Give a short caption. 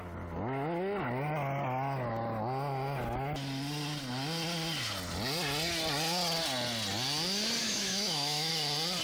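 Small two-stroke engine of an RC car revving up and down as the car is driven.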